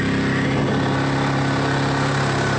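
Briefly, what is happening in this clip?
Side-by-side UTV engine running under load, revving up and falling back several times as it is driven along a flooded trail.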